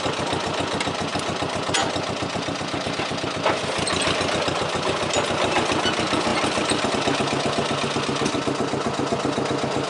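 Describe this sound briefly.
An engine idling steadily, with a few sharp clicks now and then.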